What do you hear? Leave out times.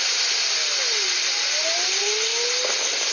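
Bernzomatic hand torch burning with a steady hissing flame, heating a steel timing-chain crank sprocket so it will expand to fit the crankshaft.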